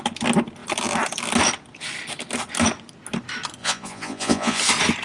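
Hands working at the tape on a clear plastic box lid: rustling and scratching with a string of sharp plastic clicks, the loudest about one and a half seconds in and another near three seconds.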